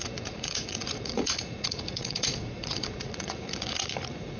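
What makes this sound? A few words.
plastic toy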